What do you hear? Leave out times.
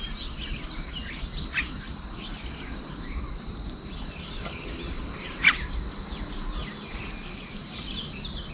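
Small birds chirping and calling in short scattered notes over a steady high-pitched background drone.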